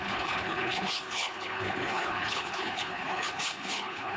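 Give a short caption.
Pan mixer running: its electric drive hums while the heavy roller wheel and scraper blades grind and scrape through a lime, sand and soil mix, with frequent gritty clicks throughout.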